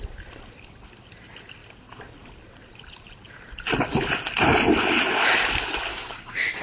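A dog jumping into a pool: a sudden big splash about three and a half seconds in, then water splashing and sloshing as it paddles, fading near the end.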